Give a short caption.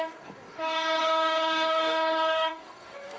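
Horn of a trackless road train sounding a series of short paired toots.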